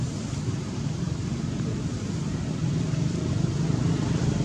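A motor vehicle engine running with a steady low hum, growing louder over the last few seconds as it comes closer.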